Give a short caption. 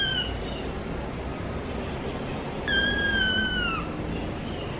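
Young kitten meowing.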